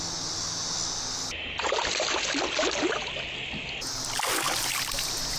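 Water splashing and sloshing at the boat's side as a smallmouth bass is let go from the hand into the river and swims off, with a sharper splash about four and a half seconds in.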